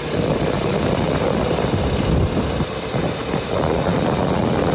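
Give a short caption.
Off-road vehicle's engine running at steady cruising speed along a gravel road.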